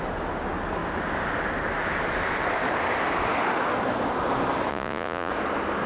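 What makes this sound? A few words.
vehicle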